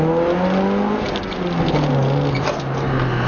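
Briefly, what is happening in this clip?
A car engine pulling hard in one gear.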